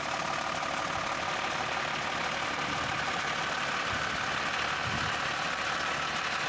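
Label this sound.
truck engine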